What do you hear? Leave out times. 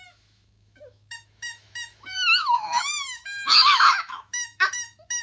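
Rubber squeaky toy squeaking, heard through laptop speakers: a rapid run of short squeaks, some drawn out and wavering in pitch.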